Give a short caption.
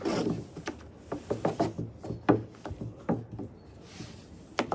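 Long thin wooden rolling pin rolling dough out on a floured wooden board: wood rubbing and knocking on wood in two busy bouts of rolling. A few faint bird chirps in the quieter stretch between them.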